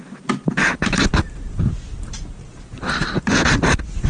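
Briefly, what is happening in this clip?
Handling noise of hand tools on a wooden desk: scattered clicks and knocks with a few brief scrapes as a long screwdriver is picked up from a bit set and worked into the pistol grip of an airsoft rifle.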